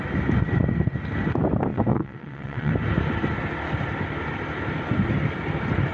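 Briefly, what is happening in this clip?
Motorcycle engine running while riding along, with wind buffeting the microphone in uneven gusts.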